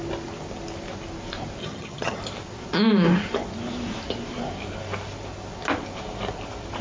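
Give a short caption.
Close-miked chewing of a toasted BLT sub sandwich, with soft wet mouth clicks and smacks.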